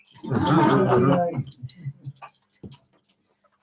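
A brief high-pitched squeal right at the start, then about a second of indistinct voices talking, which thin out into silence before a voice starts up again near the end.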